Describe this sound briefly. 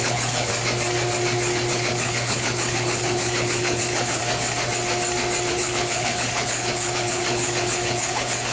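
Chevy II 181 cubic-inch four-cylinder engine turned over at about 200 rpm by a Simtest stand's drive motor for break-in.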